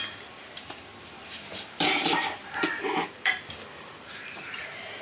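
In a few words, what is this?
cooking pan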